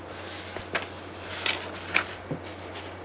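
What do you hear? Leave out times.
Handling noises at a desk.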